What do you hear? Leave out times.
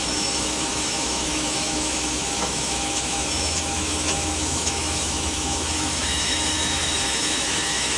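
Automated motor armature production machinery running steadily: a continuous mechanical whirr and hiss with a few faint steady whines.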